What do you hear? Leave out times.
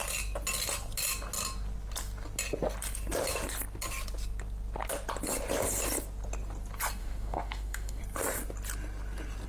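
Close-up eating sounds: spicy black bean noodles slurped and boiled eggs chewed, with chopsticks and a spoon clicking and scraping against the bowl. It runs as a string of short clicks and brief slurps over a steady low hum.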